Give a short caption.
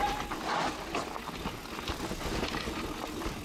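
Mountain bike riding along a forest dirt trail: a steady low rumble of tyres and wind, with sharp clatters from the bike over bumps several times.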